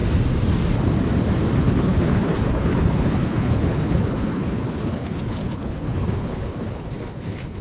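Ocean surf breaking and washing up the beach, with wind on the microphone. The roar swells about half a second in and slowly eases off.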